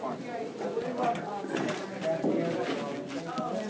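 Murmur of several people talking quietly at once in a room, no single voice standing out, with a few light knocks and clicks scattered through it.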